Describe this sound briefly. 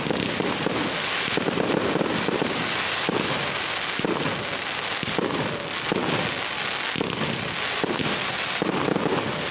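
Professional aerial fireworks firing in a dense, continuous barrage, many shells launching and bursting in quick succession as a constant run of sharp bangs.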